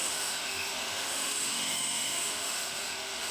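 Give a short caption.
Brush cutter running and cutting through tall para grass.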